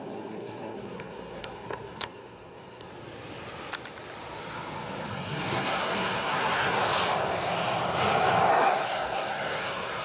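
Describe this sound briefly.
Boeing 737-300 jet engines (CFM56-3 turbofans) during the landing rollout.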